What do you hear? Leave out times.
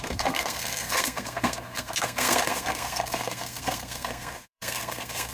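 Trading-card hobby boxes being torn open and their wrapped packs handled: an irregular run of crinkling, tearing and light clicking of cardboard and pack wrappers, with a few short breaks.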